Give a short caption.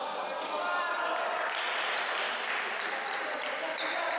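Live basketball game sound in an echoing sports hall: a ball bouncing on the hardwood court now and then, under indistinct voices of players and people courtside calling out.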